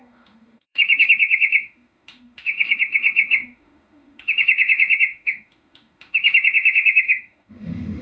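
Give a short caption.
Yellow-vented bulbul calling.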